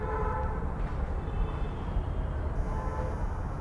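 Distant vehicle horns sounding about three times, each a short held tone, over a steady low rumble of street traffic.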